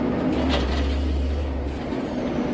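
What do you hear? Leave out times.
Heavy truck engine running steadily as the TOS-2 launcher vehicle drives along.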